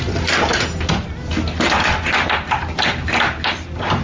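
Handling at a dorm room door: a bunch of keys jingling and the door's lever handle and latch clicking, a run of irregular clicks and rattles.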